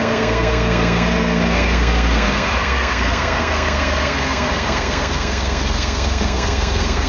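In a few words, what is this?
car engine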